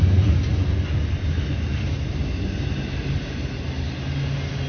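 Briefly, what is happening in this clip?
Double-stack intermodal freight train's loaded well cars rolling past: a steady low rumble of steel wheels on rail that swells and eases a little as the cars go by.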